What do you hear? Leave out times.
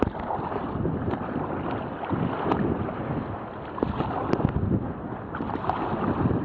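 Gale-force wind buffeting the microphone, surging and easing in irregular gusts, mixed with sea water splashing around a sea kayak in rough, heavy swell.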